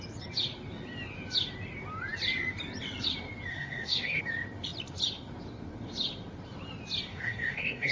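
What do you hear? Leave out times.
Small garden songbirds chirping, faint: a steady run of short high chirps with bursts of twittering now and then.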